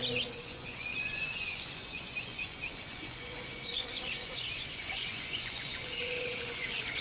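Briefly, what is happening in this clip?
Summer forest sound: insects buzzing.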